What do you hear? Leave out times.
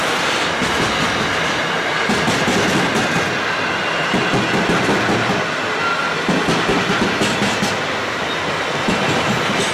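Container wagons of a Pacific National freight train rolling past, with the steady rumble of the wheels and repeated clusters of clickety-clack as each set of bogies crosses the rail joints.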